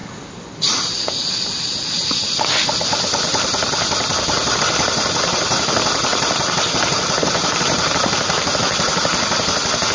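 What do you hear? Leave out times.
Stuart Victoria single-cylinder horizontal model steam engine running fast on steam, a loud hiss with a rapid beat.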